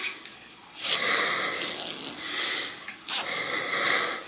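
A person breathing softly through the nose close to the microphone: two long breaths with a short pause between them.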